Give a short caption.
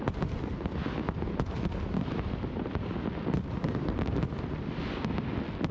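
Large aerial fireworks display going off in a dense, continuous barrage of shell bursts: a constant low rumble of bangs with many sharp cracks, and short stretches of hissing crackle.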